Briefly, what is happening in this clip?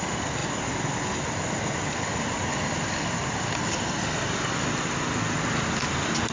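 Steady road traffic noise, with a few faint clicks.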